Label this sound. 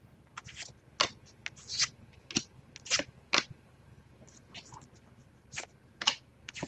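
trading cards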